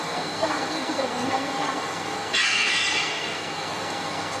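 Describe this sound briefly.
Roll sublimation heat press running: a steady mechanical drone with a constant high-pitched whine.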